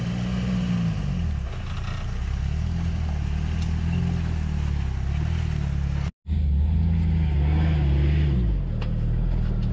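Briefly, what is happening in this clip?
Jeep Wrangler TJ engine revving up and down again and again while crawling off-road, its pitch rising and falling with each push of the throttle.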